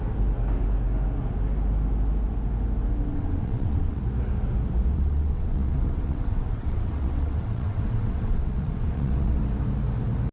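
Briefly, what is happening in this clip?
A car driving.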